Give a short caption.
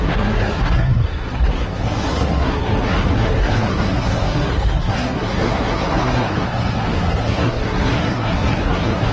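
Wind rushing and buffeting over the microphone of an electric scooter riding at speed on a street, with road noise underneath.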